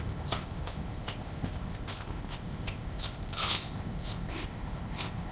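Close-miked eating of grilled chicken and rice: chewing and biting with scattered short crisp crunches and mouth clicks, a longer, louder crunch about three and a half seconds in.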